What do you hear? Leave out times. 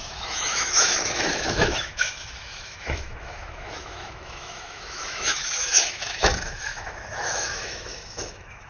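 Electric 1/8-scale RC truggy (TLR 8IGHT-XTE) racing on the track, its motor whining as it accelerates and slows.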